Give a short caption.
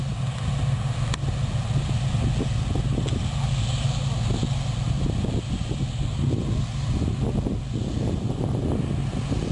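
John Deere tractor engine running steadily with a low, fast pulsing beat.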